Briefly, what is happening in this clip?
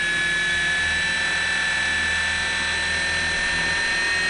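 A KDS 450Q electric RC helicopter's motor and rotor whining steadily in flight, picked up by the onboard camera.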